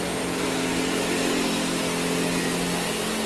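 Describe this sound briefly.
Professional upright vacuum cleaner running steadily on carpet.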